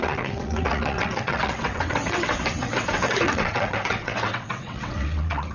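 Fork beating eggs in a small bowl, a fast steady run of clicking taps against the bowl, about six a second.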